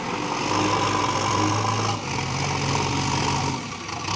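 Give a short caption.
JCB 3DX backhoe loader's diesel engine running under load, revving up and easing back several times while it moves soil with the front loader bucket.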